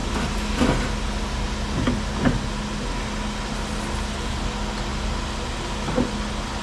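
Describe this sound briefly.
Steady mechanical background hum, with a few soft knocks and rubs as a rubber V-belt is worked onto an alternator pulley by hand.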